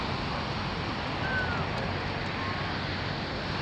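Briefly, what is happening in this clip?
Steady rush of surf breaking on a sandy beach, an even wash of noise with no distinct strokes.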